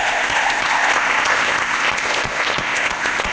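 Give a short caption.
Audience applauding, with one person's hand claps sharp and close over the crowd's, in a steady rhythm.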